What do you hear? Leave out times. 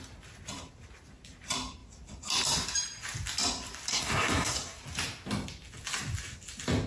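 Pliers snipping the looped ends off a light fixture's stranded wire leads, with scattered clicks and rustles from handling the fixture base.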